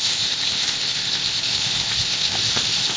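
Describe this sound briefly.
Small sea fish frying in hot oil in an aluminium wok: a steady, even sizzle.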